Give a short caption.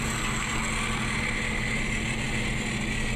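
Battery-powered Tomy Plarail Percy toy train running on plastic track.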